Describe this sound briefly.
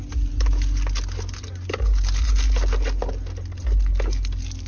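Crinkling and rustling of things being handled and cleared out of a car, with scattered clicks and knocks.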